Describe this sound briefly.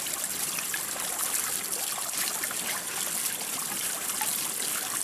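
Water from a bamboo pipe spout pouring steadily into a plastic-lined bathtub.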